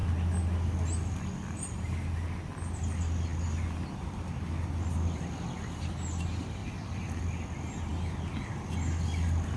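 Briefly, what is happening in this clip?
Outdoor ambience of birds calling over and over, with short high chirps and quick runs of notes.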